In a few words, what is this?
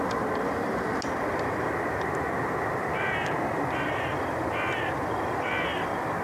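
crow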